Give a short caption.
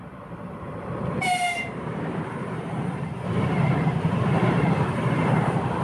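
Lastochka electric multiple-unit train passing at speed: the rumble and rush of its cars builds, peaks as it goes by and fades as it pulls away.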